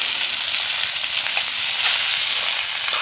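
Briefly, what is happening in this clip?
Rice frying and sizzling steadily in a wide metal pan, stirred with a metal spoon.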